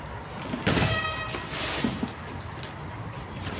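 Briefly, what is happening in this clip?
A cardboard shipping box being opened by hand: a box cutter slitting the packing tape, tape pulled off the cardboard, and the flaps handled. The sound comes as scattered scrapes, rustles and clicks.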